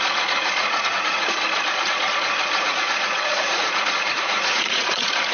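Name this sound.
boat motor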